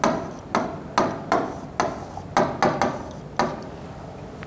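Marker pen tapping and stroking on a whiteboard as words are written: about nine sharp, irregular taps, which then stop.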